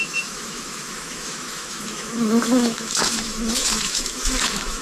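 A bee buzzing close by from about two seconds in, its pitch wavering, with a few sharp clicks over it.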